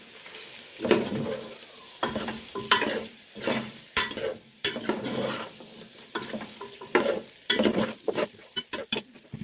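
Metal spoon stirring chicken pieces in a metal cooking pot, clinking and scraping against the pot in irregular strokes, over a faint sizzle of the chicken frying in oil.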